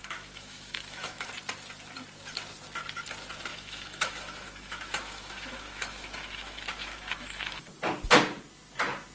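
Scattered light clicks and knocks, then a run of heavier knocks, a little under two a second, over the last few seconds; the first knock of the run is the loudest.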